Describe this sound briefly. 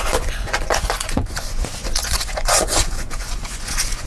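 Packing tape being peeled and torn off a cardboard box and the flaps pulled open.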